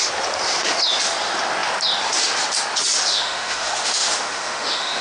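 Small birds chirping on and off in the background: short, high chirps and brief falling notes every second or so over a faint steady hiss.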